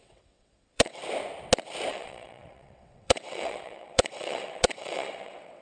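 Arsenal SGL 31-94 AK-74-pattern rifle in 5.45x39mm firing five aimed single shots, two and then three, each followed by a long rolling echo off the surroundings.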